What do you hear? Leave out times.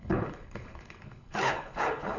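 A cordless drill/driver drives a screw to tighten a mounting bracket onto a sheet-metal ballast frame, in a few short bursts.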